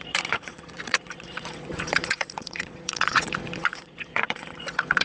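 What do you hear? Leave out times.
Handling noise: scattered clicks, knocks and light rattles as a CRT computer monitor is lifted off an opened Macintosh LC case and another monitor is set down in its place. A faint steady low hum runs underneath.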